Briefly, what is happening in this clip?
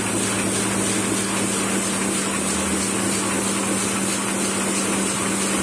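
Sheet-fed offset printing press running steadily: a constant mechanical hum with a high hiss over it.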